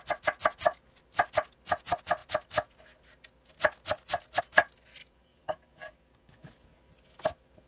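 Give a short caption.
Chef's knife shredding cabbage on a wooden cutting board.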